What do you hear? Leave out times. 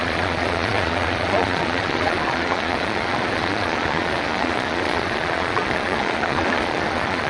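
Shallow rocky river running over stones and riffles: a steady rushing of water.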